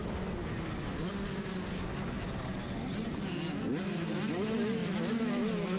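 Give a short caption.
Onboard sound of a motocross bike in the 85cc class being ridden hard in a race. The engine revs up and down constantly as the throttle opens and closes through the corners and straights.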